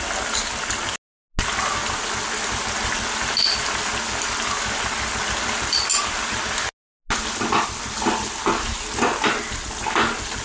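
Thick tomato-onion masala gravy simmering and sizzling in a non-stick kadai, with a wooden spatula stirring it. In the second half the spatula knocks and scrapes against the pan several times.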